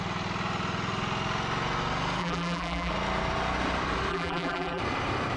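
Ducati Scrambler Sixty2's 399 cc air-cooled L-twin engine under way, pulling harder and climbing slightly in pitch over the first three seconds or so, then easing off a little.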